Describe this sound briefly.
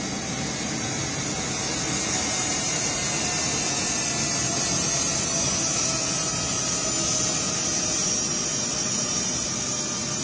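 Jet engines of an Indian Air Force C-17 Globemaster III transport running as it taxis past, a steady whine and hiss.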